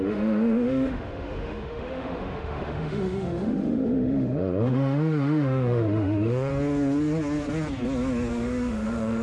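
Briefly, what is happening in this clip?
Motocross bike engine heard on board during a race, revving up and down as the throttle is opened and closed through the turns.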